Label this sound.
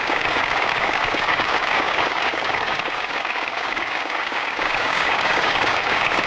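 audience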